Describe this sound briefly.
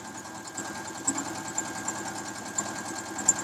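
A new 1.5-bag concrete mixer's single-cylinder diesel engine running steadily.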